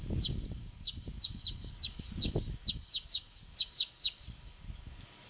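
A grackle calling a quick series of about a dozen short, sharp notes that each slide downward, about three a second, stopping a little over three and a half seconds in, over a low rumble.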